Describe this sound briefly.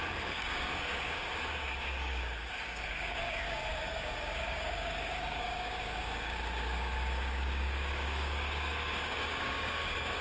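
Go-kart engine running at speed, its pitch climbing slowly and falling back again and again as the kart accelerates and lifts for corners.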